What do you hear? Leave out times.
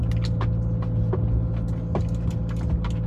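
Car engine idling steadily, heard from inside the cabin, with a few faint clicks.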